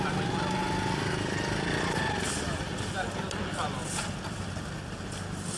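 Outdoor cattle-market ambience: distant voices over a steady low hum, with one sharp click about three seconds in.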